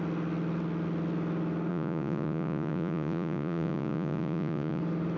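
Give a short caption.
Small helicopter flying overhead.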